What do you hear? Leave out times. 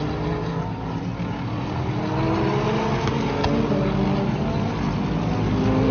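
Several endurance race cars at full throttle on the circuit, one after another.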